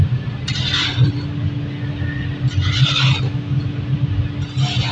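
A steel shovel scraping through foundry moulding sand and across a metal pan in three strokes about two seconds apart. Under it runs a steady low machine rumble with a faint hum.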